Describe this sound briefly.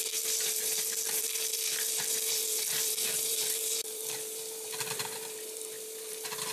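Onion and flour sizzling in a miniature cast-iron pan while a small spatula stirs and scrapes through them.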